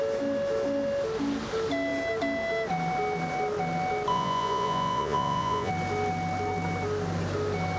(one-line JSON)
{"title": "Weihnachtsmarkt Resselpark, Wien, Österreich - der unbekannte & ungenannte leierkastenmann", "date": "2012-11-18 20:41:00", "description": "an unauthorized organ grinder played at the edge of the christmas market (pcm recorder olympus ls5)", "latitude": "48.20", "longitude": "16.37", "altitude": "175", "timezone": "Europe/Vienna"}